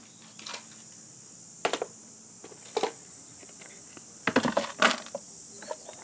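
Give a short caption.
Unger reacher-grabber tool's plastic jaws clicking as they grip small plastic toy garbage bins, with knocks and two longer rattling clatters as the bins are handled over a plastic wastebasket.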